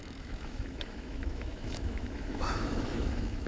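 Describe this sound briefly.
Diamondback Release 3 mountain bike rolling over a dirt singletrack trail: tyre noise on the dirt with scattered clicks and rattles from the bike, over a low wind rumble on the microphone.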